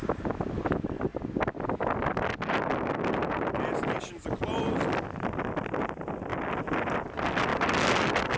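Strong storm wind buffeting the microphone: a loud, uneven rush that rises and falls in gusts.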